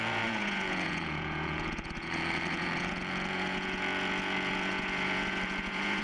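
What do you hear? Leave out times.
Yamaha FZ6's inline-four engine under way, with wind rushing over the helmet-mounted microphone.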